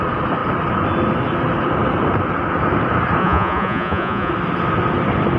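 Scooter riding along a road: a steady engine hum mixed with wind and road noise.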